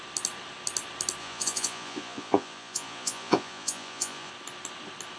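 Light, quick clicks from a computer mouse and keyboard, many in close pairs, about twenty over a few seconds, with two duller knocks near the middle.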